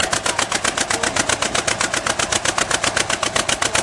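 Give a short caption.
1949 John Deere BW's two-cylinder engine running under way, a steady, even putt-putt exhaust beat.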